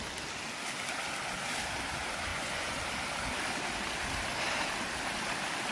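Small rocky mountain stream running fast over stones, a steady rushing splash.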